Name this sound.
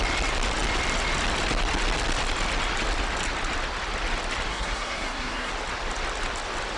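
ambient noise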